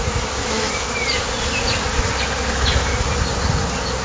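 Honeybees buzzing steadily as they fly around a Flow Hive.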